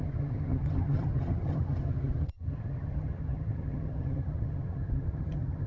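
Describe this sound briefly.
Car driving on a highway, heard from inside: a steady low rumble of tyre and engine noise, broken by three very short gaps.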